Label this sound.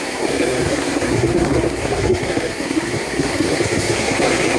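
ocean waves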